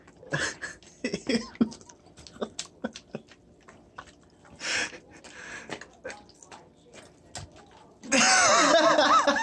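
Golden retrievers licking and smacking at peanut butter on fingers: scattered wet licks and lip-smacking clicks. About eight seconds in, a loud, high, wavering burst of a person's voice for about a second and a half.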